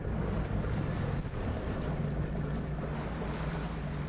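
Fishing boat's engine idling with a steady low hum, under wind on the microphone and water washing against the hull.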